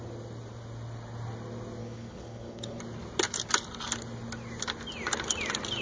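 A low steady hum, then from about halfway a string of sharp clicks and rattles with keys jangling and a few short falling squeaks, as the motorcycle's ignition is switched off and the key handled.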